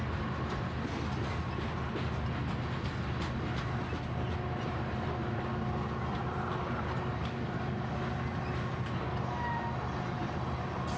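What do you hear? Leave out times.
Canadian National train rolling past at a steady level, its wheels clicking rapidly over the rail joints.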